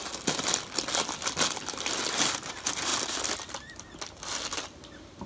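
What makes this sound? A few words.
food wrapper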